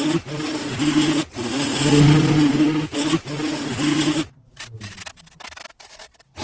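Handheld gas-powered lawn tool running, its head scraping into bare dirt and grass. The sound cuts out about four and a half seconds in, leaving only a few faint taps.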